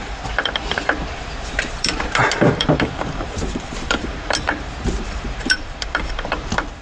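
Hand tools on metal engine fittings: irregular ratchet clicks and spanner knocks as a fitting is worked loose.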